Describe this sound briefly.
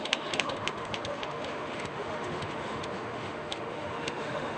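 Ryobi 1000 spinning reel being cranked on a lure retrieve, giving scattered sharp ticks over a steady wash of water and wind.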